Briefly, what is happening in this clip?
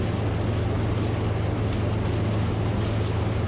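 New Idea Uni harvester with its six-row corn picker head, running steadily under load while picking ear corn. It makes a constant low engine drone with machinery noise over it.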